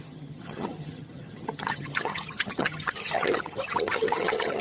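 Muddy water splashing and sloshing in a plastic basin as a toy is washed by hand, with irregular small splashes and knocks that get louder after the first second.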